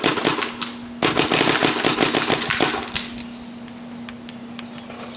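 Freeflow Matrix paintball marker firing. It fires a quick string of about five shots, pauses briefly, then fires a faster string of about a dozen shots. After that, a faint low steady hum and a few scattered faint clicks follow.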